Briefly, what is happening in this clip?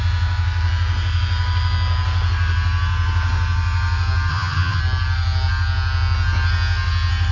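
Small electric blower running steadily, a low hum with a whine of several steady tones, driving the smoke of a smouldering Apiwarol varroa-treatment tablet into a beehive.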